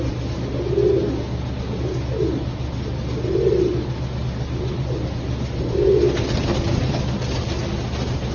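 Fancy pigeons cooing over and over, with three louder coos about two and a half seconds apart, over a steady low hum.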